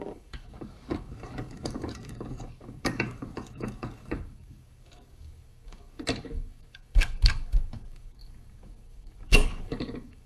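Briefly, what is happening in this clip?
Metal parts and hand tools handled at a bench vise: irregular clicks, taps and scrapes as a pressure washer pump head with brass fittings is worked on.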